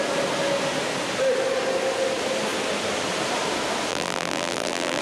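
Steady, reverberant din of a water polo game in an indoor pool hall: water churned by the players, with voices calling out faintly through it.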